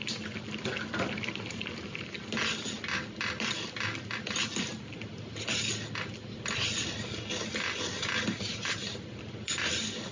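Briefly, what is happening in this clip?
Stainless-steel ladle stirring a simmering pot of sweet potato dessert, with irregular clinks and scrapes of metal against the pot.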